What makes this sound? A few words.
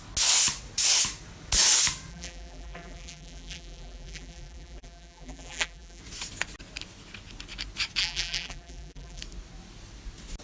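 spray can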